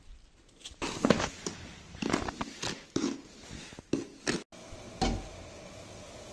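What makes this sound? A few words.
water tap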